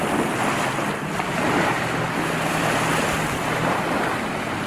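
Small waves washing on a sandy lakeshore, with wind rushing over the microphone; a steady noise without breaks.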